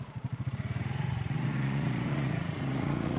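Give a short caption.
A vehicle engine close by, idling steadily with an even low pulse.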